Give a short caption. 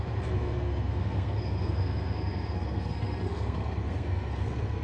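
Cummins ISL9 inline-six diesel of a NABI 40-SFW transit bus running under way, heard from on board as a steady low drone with rattles.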